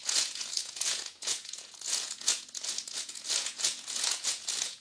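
Clear plastic packaging bag around a squishy toy crinkling as it is handled, in quick irregular rustles throughout.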